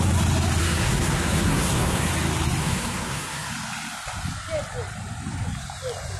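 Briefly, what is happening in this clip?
Road traffic driving through floodwater, tyres hissing and splashing.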